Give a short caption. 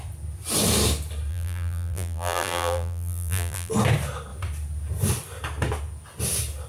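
A man breathing hard between burpees.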